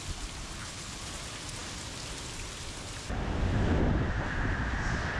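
Heavy hurricane rain hissing steadily. About three seconds in it cuts to a louder, deep rumble of the hurricane's eyewall winds pounding the building, heard from inside.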